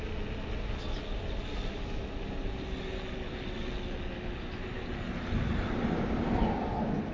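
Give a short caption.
Wind rumbling on an action camera's microphone while riding an e-bike.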